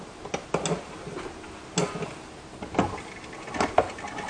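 Sharp metallic clicks and clacks, about eight of them at irregular intervals, as the lever handles of an old ship's wall-mounted bridge signal box are worked by hand.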